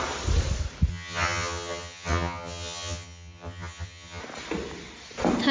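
Plastic-bristle broom sweeping a tiled floor: several short swishing strokes with a few light clicks. A voice starts near the end.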